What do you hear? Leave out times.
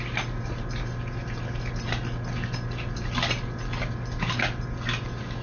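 Dog chewing and crunching a raw drumstick in a stainless steel bowl, with scattered sharp cracks and clinks over a steady low hum.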